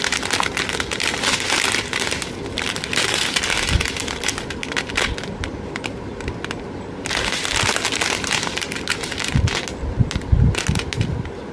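Clear plastic bags of round resin diamond-painting drills crinkling as they are handled and turned, the thin plastic crackling in busy stretches with a quieter spell in the middle and a few soft low bumps near the end.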